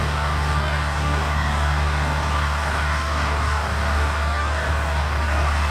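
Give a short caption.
Diesel engines of a Thai express passenger train idling with a steady low drone.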